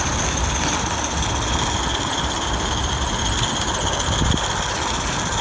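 Accucraft Dolgoch 16mm-scale live-steam locomotive running on the track, a steady hiss of steam over a low rumble, with a couple of sharp clicks near the end.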